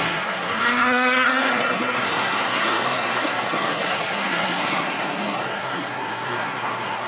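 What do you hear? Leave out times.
Cars lapping a race circuit at a distance, a steady engine drone.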